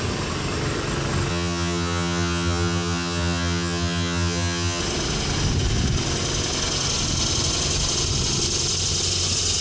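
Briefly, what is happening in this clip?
A steady low rumble.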